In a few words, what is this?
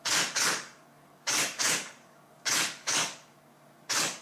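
airsoft gun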